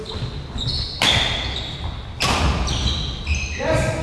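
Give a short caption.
Badminton doubles rally: sharp cracks of racket strings hitting the shuttlecock, several in quick succession, with short squeaks of court shoes and thudding footwork on the wooden floor. The hits ring on in a large echoing hall.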